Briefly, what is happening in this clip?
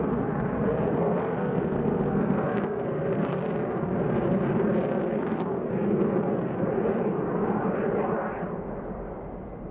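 A McDonnell Douglas F-15 Eagle's twin Pratt & Whitney F100 turbofans running loud as the fighter climbs away and banks overhead. The jet noise is steady.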